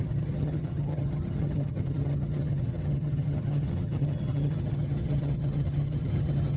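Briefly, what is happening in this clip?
Boeing 777-300ER cabin noise on approach, heard from a window seat: a steady low rush of engine and airflow noise from the GE90 engines, with faint steady whining tones above it.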